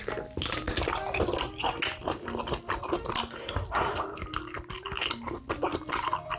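Sticky, wet clicks and crackles of soft boiled pork trotter skin and gelatin, coming thick and irregular.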